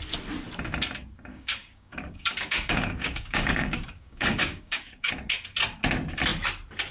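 A front door and a metal security screen door being opened: an irregular run of latch clicks, handle rattles and knocks.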